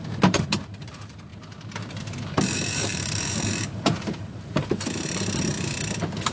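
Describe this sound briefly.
Sailing-yacht cabin-top winch being worked on the main halyard to hoist and tension the reefed mainsail.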